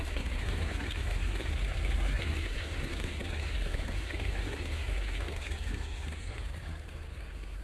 sonntag nachmittags am wasser - brunnen - spielgelände. kinder und erwachsene, dichtes treiben.
soundmap nrw: social ambiences, art places and topographic field recordings